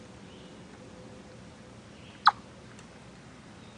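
A chipmunk giving one short, sharp, high chip call about two and a half seconds in, over a faint steady hiss.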